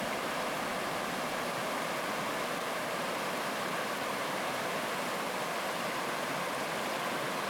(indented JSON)
{
  "title": "達仁鄉大竹溪, Tuban, Daren Township - In the river bed",
  "date": "2018-04-13 15:07:00",
  "description": "In the river bed, traffic sound, Bird call, Stream sound\nZoom H2n MS+XY",
  "latitude": "22.45",
  "longitude": "120.88",
  "altitude": "134",
  "timezone": "Asia/Taipei"
}